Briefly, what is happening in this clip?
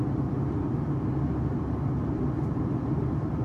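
Steady cabin drone of a Boeing 757-300 in flight, heard from a seat beside the wing: its Pratt & Whitney PW2000-series turbofan engines and the rushing air make a low, even rumble that does not change.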